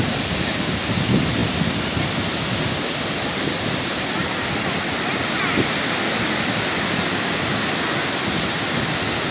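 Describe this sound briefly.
Steady, even rush of ocean surf breaking on a sandy beach.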